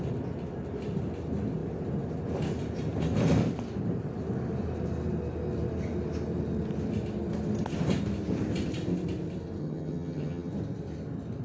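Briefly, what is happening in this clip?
Inside a MAZ-105 city bus under way: steady engine and road rumble with rattles and knocks from the body.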